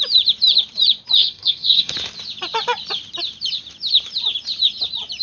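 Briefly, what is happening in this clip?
Chicks peeping nonstop, a fast, dense stream of high cheeps, with a few lower clucks from hens.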